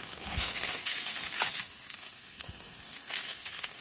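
Steady high-pitched drone of insects, with scattered soft clicks and dry-leaf rustling and a light thump about half a second in as a hand picks a small mushroom out of the leaf litter and trims it with a knife.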